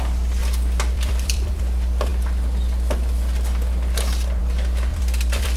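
Meeting-room tone: a steady low hum with scattered faint clicks and rustles of people shifting in their chairs and handling papers.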